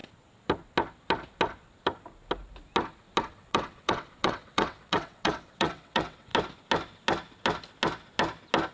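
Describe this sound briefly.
A hammer striking a wooden plank, nailing it onto a post frame.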